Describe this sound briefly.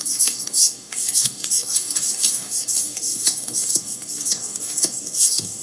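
Trading cards and pack wrappers being handled during a box break.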